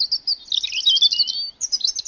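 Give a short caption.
Small garden songbirds singing.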